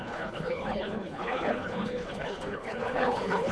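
Indistinct chatter of several people talking at once, voices overlapping throughout with no single clear speaker.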